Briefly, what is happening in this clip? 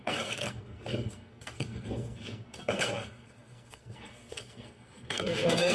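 Steel bricklaying trowels scraping and clinking against mortar and hollow clay bricks as mortar is spread along the top of the wall.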